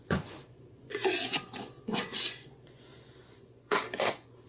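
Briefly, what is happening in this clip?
Stainless steel camp cookware being handled, a pot with fold-out handles: irregular metal knocks and clinks.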